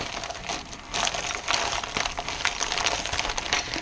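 Clear plastic zip bags of kit tools and parts being handled and opened, crinkling and rustling in a continuous run of small crackles.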